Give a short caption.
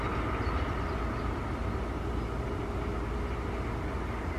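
Ex-DR V100 diesel-hydraulic locomotive's engine running steadily as the locomotive moves slowly away, its sound gradually fading.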